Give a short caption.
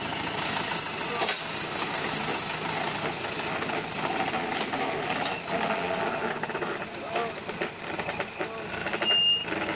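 Modified off-road 4x4's engine running while the vehicle sits stuck in a muddy rut.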